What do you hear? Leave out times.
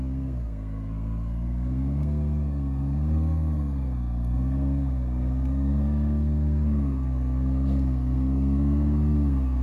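Engine of a modified UAZ off-roader labouring under heavy load as it ploughs through deep mud.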